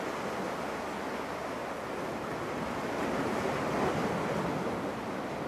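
Sea waves washing in a steady rush of noise, mixed with wind, swelling a little in the second half.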